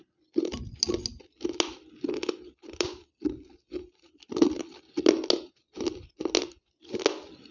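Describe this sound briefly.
Pieces of a wet terracotta clay gullak (piggy bank) being bitten and chewed close to a lapel microphone.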